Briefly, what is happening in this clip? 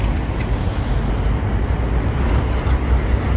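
Steady roadside traffic noise with a heavy low rumble.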